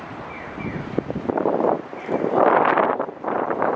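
Outdoor street noise with wind gusting on the microphone, swelling loudest a little before three seconds in, with a few faint short squeaks.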